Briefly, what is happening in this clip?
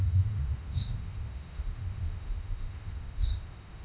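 Night ambience.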